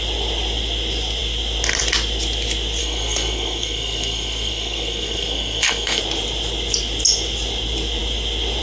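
A few small sharp clicks and taps of a precision screwdriver and the plastic-and-metal phone frame being handled during reassembly, grouped about one and a half seconds in and again around five and a half and six and a half seconds in, over a steady faint hum.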